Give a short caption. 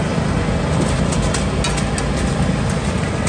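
A steady low, engine-like drone of a busy street-food stall, with a few sharp clicks scattered through it, typical of a metal spatula striking a flat iron tawa.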